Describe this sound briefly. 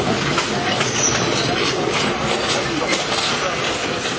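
R17 New York City subway car running along the track, its steel wheels clattering over the rail joints.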